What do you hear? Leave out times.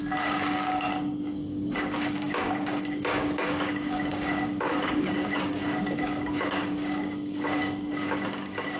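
Makhana (fox nuts) being stirred in a nonstick frying pan with a spatula: a run of light clicks and scrapes as the nuts and spatula knock against the pan, over a steady low hum.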